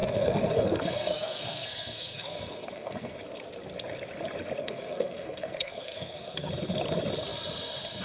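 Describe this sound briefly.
Scuba diver breathing through a regulator underwater: the hiss of each inhalation alternates with the rumble of exhaled bubbles.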